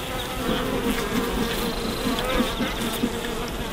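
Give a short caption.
A honeybee colony humming steadily in an open hive box, with a few sharp clicks as frames are handled.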